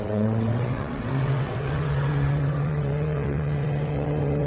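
UAZ off-road vehicle's engine pulling hard under load, its revs rising about one and a half seconds in and then held steady and high.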